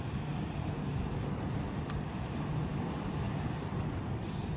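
Wind on the microphone and water around a small boat, a steady noise with a low, even hum underneath. There is a faint tick about two seconds in.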